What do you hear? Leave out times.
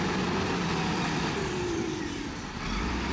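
Heavy diesel engine of a Matador ML50-1 wheel loader running steadily under load as it pushes rock, its level shifting a few times.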